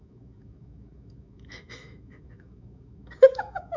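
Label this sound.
voice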